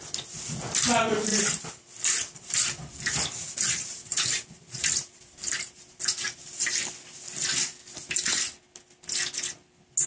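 A small squeeze bottle of red food colouring squeezed over and over, about twice a second, each squeeze sputtering out air and the last drops as the bottle runs empty.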